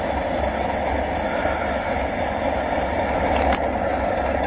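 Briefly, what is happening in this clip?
A pair of Class 37 diesel locomotives with English Electric V12 engines running at idle, a steady low drone.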